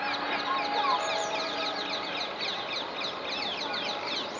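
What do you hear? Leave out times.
Many birds chirping, with quick downward-sliding calls repeated over and over.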